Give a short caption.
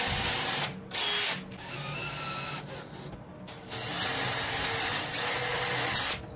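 DeWalt cordless drill boring pilot holes through plywood.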